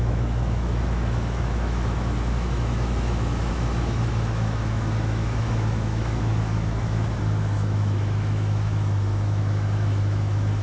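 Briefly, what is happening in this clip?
Vehicle engine running steadily as it drives across a field.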